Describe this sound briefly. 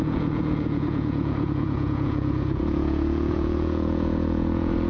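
450 cc dirt bike's single-cylinder four-stroke engine running under way on the road, heard from on board. Its pitch rises and drops several times with throttle and gear changes.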